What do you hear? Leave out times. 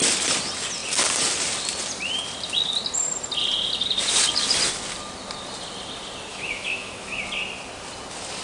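Dry fallen beech leaves rustling and crunching as a person steps and moves about in the leaf litter.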